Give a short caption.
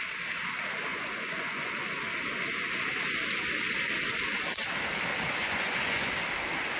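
Muddy floodwater from the season's first rain rushing and churning over rocks down a normally dry desert arroyo, a steady rush broken by a few sharp knocks.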